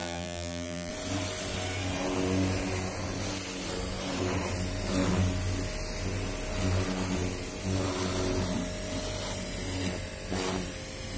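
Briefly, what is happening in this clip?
Pressure washer running during a car wash: a steady motor hum under the hiss of the water jet spraying onto the car.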